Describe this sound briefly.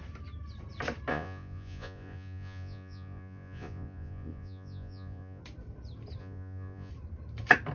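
Knife chopping choy sum stalks on a wooden cutting board: about half a dozen sharp, spread-out knocks.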